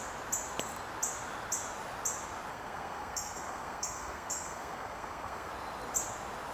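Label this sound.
bird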